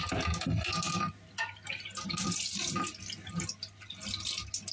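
Water from a kitchen tap running unevenly into the sink, splashing and clattering as something is rinsed under it.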